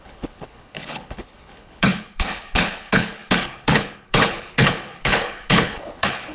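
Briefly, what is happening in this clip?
Hammer blows on a socket driving a new rubber bushing into a Chevy Nova upper control arm: a few spaced blows.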